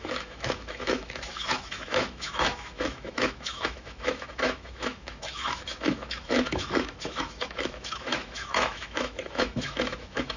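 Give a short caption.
Chunks of hard ice being bitten and chewed close to the microphone.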